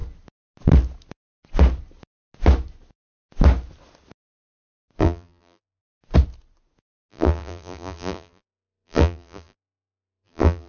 Falling on ground 1
By smashing and slamming a pillow on the couch, we created a foley sound that sounds like someone falling on the floor/ground or something heavy being dropped on the floor/ground.